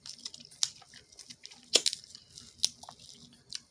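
Shells of boiled shellfish being cracked, torn and peeled by hand, with several sharp cracks and some crunching and chewing between them.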